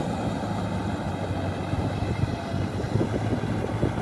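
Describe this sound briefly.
A tracked farm tractor's diesel engine running under load in a muddy paddy, growing steadily louder as it comes closer.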